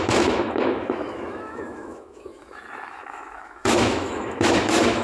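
Aerial fireworks shells bursting overhead: a quick run of three bangs at the start, then three more about four seconds in, each dying away slowly in a rolling echo.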